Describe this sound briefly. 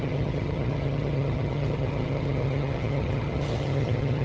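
Mercedes-Benz Citaro C2 city bus heard from inside the cabin: the diesel engine hums under road rumble.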